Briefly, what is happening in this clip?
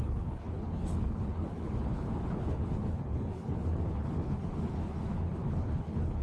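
Hyundai Sonata driving on a city street, heard inside the cabin: a steady low rumble of road and engine noise.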